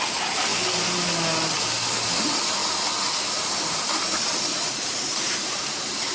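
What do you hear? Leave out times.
HO-scale model train running around its track: a steady hissing whir of the small electric motor and wheels on the rails, slowly getting fainter.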